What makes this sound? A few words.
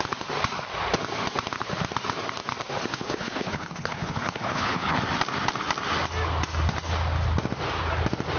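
gunfire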